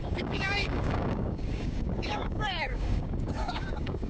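Rumble of a moving vehicle with wind buffeting the phone's microphone, while people's voices are raised twice in short, sweeping calls.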